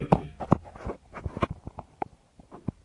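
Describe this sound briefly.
Irregular knocks, clicks and rustling of someone moving about and handling things.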